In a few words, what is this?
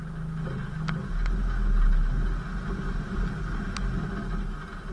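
car engine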